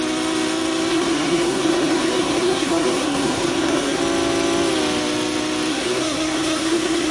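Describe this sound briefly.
DJI Phantom 2 quadcopter's motors and propellers humming steadily in flight, heard from a camera mounted on the drone.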